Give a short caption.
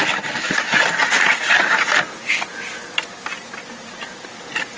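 Hands handling a cardboard box and a plastic DVD case: scattered scrapes, rustles and light clicks, in irregular spells.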